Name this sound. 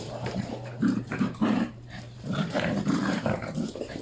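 puppy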